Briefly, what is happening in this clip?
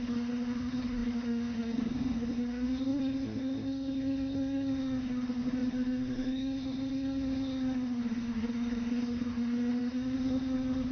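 A TBS Discovery Pro quadcopter's electric motors and propellers humming steadily, heard through its onboard camera.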